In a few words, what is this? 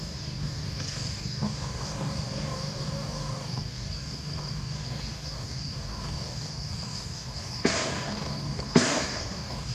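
insects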